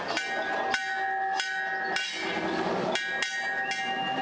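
Metal being struck about seven times, some hits in quick pairs, each one ringing on with clear metallic tones.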